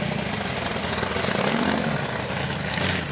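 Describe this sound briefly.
AC Cobra's V8 running at low speed through its side-exit exhaust pipes as the car is driven off.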